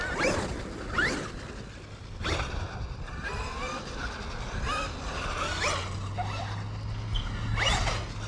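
Brushless electric motors of radio-controlled monster trucks, a Traxxas XRT among them, whining in repeated quick rising sweeps as the throttle is punched and let off.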